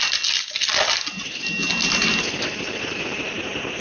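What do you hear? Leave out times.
Trading cards and crinkly foil pack wrappers being handled.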